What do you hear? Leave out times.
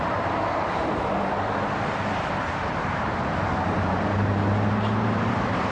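Scania R500's V8 diesel accelerating hard as the truck pulls away. The engine note climbs and drops back again and again as it shifts up through the gears.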